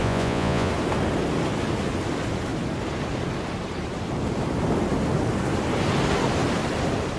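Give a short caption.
Ocean surf.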